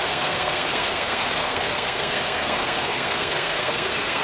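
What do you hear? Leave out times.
A thin waterfall pouring into a pool, splashing steadily.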